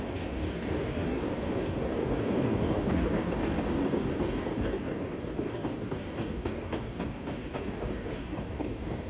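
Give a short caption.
Freight train's tank cars and gondolas rolling past: a steady rumble and clatter of steel wheels over the rails. Short high wheel squeals cut in a few times.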